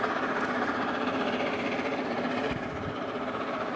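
LNER Peppercorn Class A1 three-cylinder Pacific steam locomotive 60163 Tornado approaching with a passenger train: a steady, even rushing sound with no separate exhaust beats.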